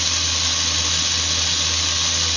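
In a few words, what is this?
cordless drill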